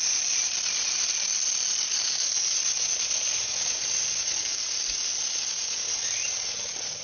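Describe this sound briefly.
Battery-powered Thomas & Friends toy engine running along plastic track.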